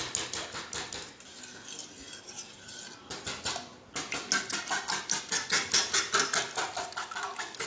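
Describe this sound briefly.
Metal spoon beating eggs in a stainless steel bowl, a rapid run of clinks against the side of the bowl with a couple of short pauses.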